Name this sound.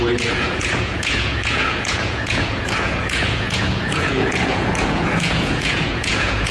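jump rope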